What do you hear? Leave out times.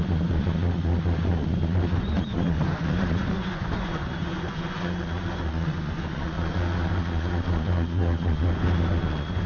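Quadcopter electric motors and propellers running, a steady hum picked up by the drone's own onboard camera.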